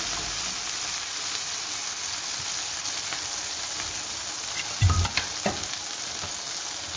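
A corn tortilla coated in red chile sauce frying in hot oil in a skillet: a steady sizzle. A couple of short knocks come about five seconds in.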